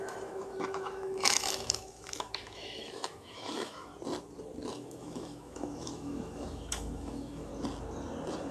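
Biting into a large crispy deep-fried snack: a loud crunch about one and a half seconds in, then chewing with crackling crunches that grow quieter.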